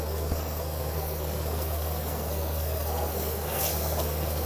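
Sugar syrup boiling rapidly in a steel pot, a steady bubbling over a constant low hum, with a light spatula stir near the end.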